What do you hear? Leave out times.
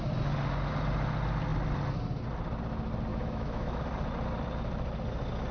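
Diesel engine of a Western Star 4700 dump and plow truck running at a steady idle, heard up close by the chassis.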